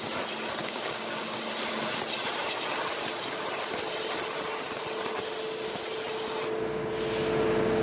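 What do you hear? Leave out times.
Compressed air hissing steadily from a blow-gun nozzle on an air hose, blowing out the cavities of a rubber mold plate.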